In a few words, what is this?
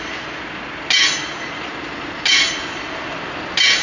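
level crossing bell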